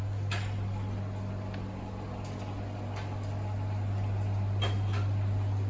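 A steady low electrical hum, the loudest thing throughout, with a few faint clinks of tableware over it.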